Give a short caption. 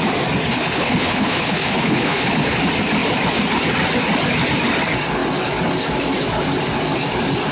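KBA four-colour sheetfed offset printing press running in production: a loud, steady mechanical din with a continuous high hiss.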